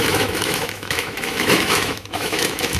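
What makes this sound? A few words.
plastic bag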